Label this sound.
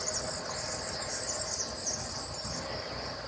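insect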